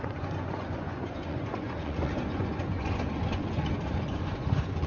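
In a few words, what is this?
street traffic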